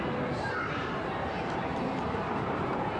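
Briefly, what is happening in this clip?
Steady background din of a busy indoor game room, with indistinct voices mixed into it.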